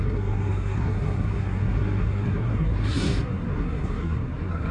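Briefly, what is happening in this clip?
Vespa GTS300 HPE scooter's single-cylinder engine running steadily under way.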